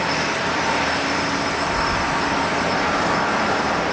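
Steady jet whine over a constant rush of noise from a Boeing 747-400D during pushback.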